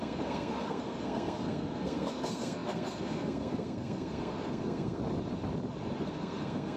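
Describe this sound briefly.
Passenger express train running at speed, heard from inside the coach at the window: a loud, steady rumble of the wheels on the rails.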